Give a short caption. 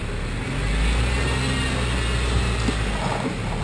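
Jeep Wrangler JK's V6 engine crawling at low speed up a rock ledge, the revs swelling in several surges as the driver feeds throttle to climb.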